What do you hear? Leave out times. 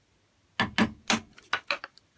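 Wood chisel pressed by hand into a pine joint, paring and levering out the waste.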